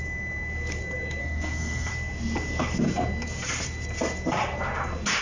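Knocks, clicks and short rustles of wooden beehive boxes and the things on them being handled, coming in a cluster from about halfway through. A faint steady high whine runs underneath.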